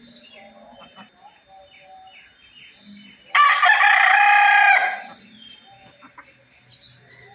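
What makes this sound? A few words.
rooster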